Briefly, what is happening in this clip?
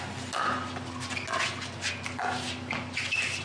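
Pickleball paddles striking a hollow plastic ball in a long rally.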